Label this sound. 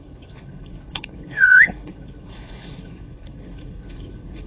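whistle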